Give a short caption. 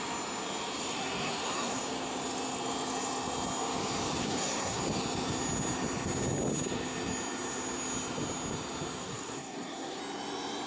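UPS Boeing 767-300ER freighter's twin turbofan engines passing close on final approach: a loud jet whine whose tones slowly fall in pitch, dropping to a quieter rumble as it lands.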